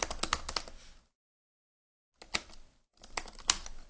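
Typing on a computer keyboard: three runs of quick key clicks, with dead-silent pauses between them.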